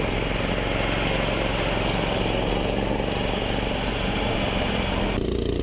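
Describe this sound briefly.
Small single-cylinder go-kart engines running hard off-road, the sound changing abruptly several times.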